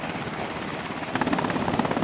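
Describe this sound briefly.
Navy Sea Hawk helicopters running on a carrier flight deck: the steady rotor chop and twin-turboshaft whine of the turning main rotors.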